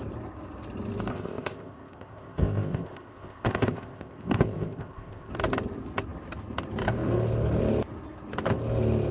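A sailboat's autopilot drive in the steering locker groaning back and forth as it works the steering, in repeated swelling groans. Sharp knocks and rattles from the boat's interior come in among them.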